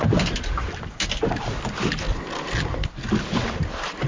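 Open-boat noise at sea: a low wind rumble on the microphone with a few sharp knocks, the loudest about a second in.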